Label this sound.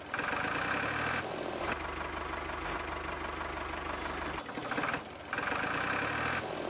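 rooster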